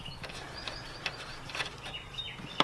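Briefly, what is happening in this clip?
Socket ratchet clicking as a 14 mm strut-top bolt is backed out on the front shock tower.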